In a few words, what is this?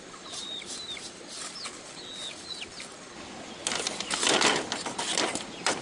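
bamboo fence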